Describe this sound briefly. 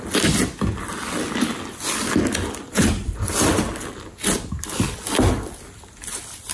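Thick glossy slime squeezed, stretched and pressed by hand in a glass dish, making irregular sticky clicks and pops with softer squishing between them.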